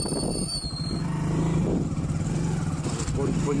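A motor vehicle's engine running steadily, with a low, even pulsing. Voices start near the end.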